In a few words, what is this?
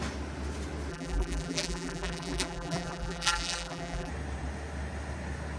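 kitchen utensils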